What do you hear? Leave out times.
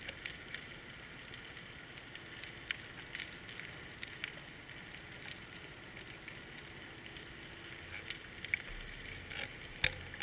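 Underwater ambience heard through a GoPro's waterproof housing.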